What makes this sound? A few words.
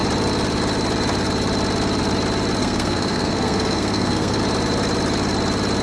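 sewing machine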